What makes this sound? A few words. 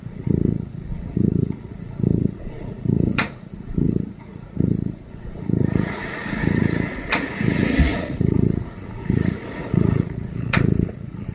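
cat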